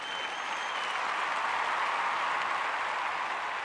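Crowd applause, a dense steady clapping that starts abruptly and slowly fades out toward the end, with a brief high whistle over it in the first second.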